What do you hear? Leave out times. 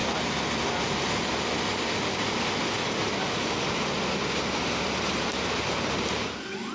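Fire-engine siren: first a dense rumble of engine and street noise.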